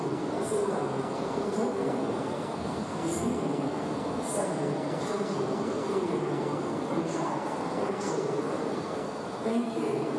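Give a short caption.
E5-series Shinkansen train pulling out of a station platform and running away down the track.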